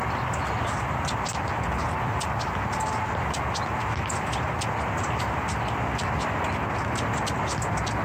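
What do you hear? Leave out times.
Irregular light taps of a soccer ball being dribbled and touched on a hard court surface, mixed with shoe footsteps, over a steady low background rumble.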